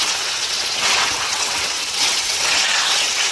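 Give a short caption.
Chicken pieces and sauce sizzling in a metal pan while being stirred slowly with a spoon, scraping through the food, with a couple of sharp knocks of the spoon against the pan.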